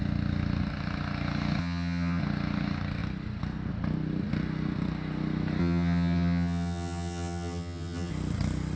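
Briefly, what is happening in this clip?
Small gasoline engine of a pressure washer running steadily.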